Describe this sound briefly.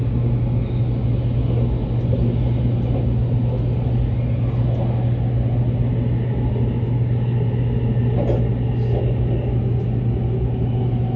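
Interior of a Taiwan High Speed Rail train running at speed: a steady, loud rumble with a constant low hum beneath it.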